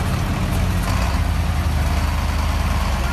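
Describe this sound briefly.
Komatsu PC350 excavator's diesel engine and hydraulics running steadily under load while loading and digging earth.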